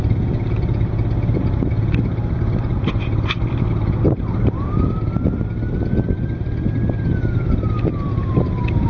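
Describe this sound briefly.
A siren wailing.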